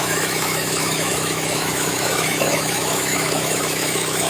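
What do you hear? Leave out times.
Sewing machine running steadily at a fast stitch, its needle stitching free-motion embroidery as the fabric is moved by hand.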